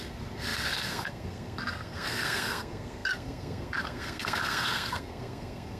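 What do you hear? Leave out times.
Flat hand trowel scraping and smoothing the surface of wet sand-cement mortar, in short irregular strokes with occasional sharp clicks.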